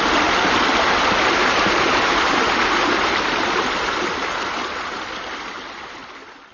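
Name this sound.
running water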